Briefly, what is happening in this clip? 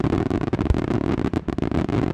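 Daytime fireworks going off in a dense, unbroken barrage of rapid bangs and crackling, with no pause.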